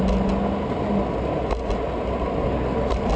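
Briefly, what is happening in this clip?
Wind buffeting the microphone of a bicycle-mounted camera while riding, over the steady sound of road traffic passing in the lanes alongside.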